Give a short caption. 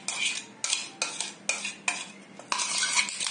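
Metal spoon scraping and knocking against a steel mixer-grinder jar and a stainless steel bowl while paste is scraped out.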